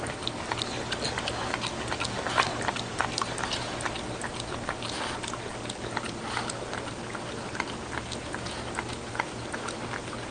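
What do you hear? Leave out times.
French bulldog licking cream cheese off its muzzle and whiskers.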